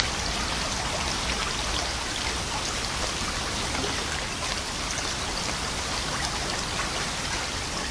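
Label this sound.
hiss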